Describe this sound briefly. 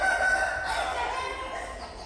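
Long, wavering animal calls, several overlapping at once, coming in three spells with brief dips between.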